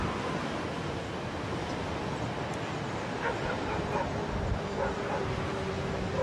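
A dog barking and yipping in a quick run of short calls from about halfway in, over the steady rumble of a freight train of tank wagons moving away.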